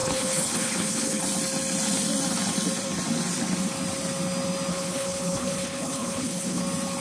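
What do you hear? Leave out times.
Household vacuum cleaner running with a steady whine, its hose taped to the Cummins diesel's oil filler tube to hold the crankcase under suction while the oil drain plug is pulled.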